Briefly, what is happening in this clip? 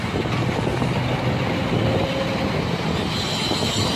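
A motor running steadily under loud street noise, with irregular knocks and clatter.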